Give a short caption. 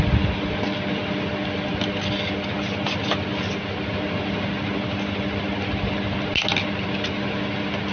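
Jute rope and a thin wire being handled on a tabletop.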